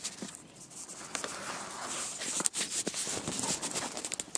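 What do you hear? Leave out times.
Close rustling and crinkling with many scattered sharp knocks: handling noise as the phone that is filming is carried and rubbed against clothing and a bag.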